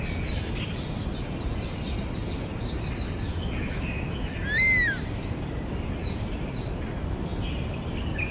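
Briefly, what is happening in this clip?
Small birds chirping over steady background noise.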